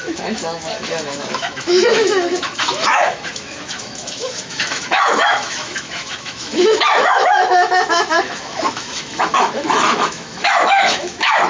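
Puppies barking and yipping as they play and wrestle together, short sharp barks coming every second or two.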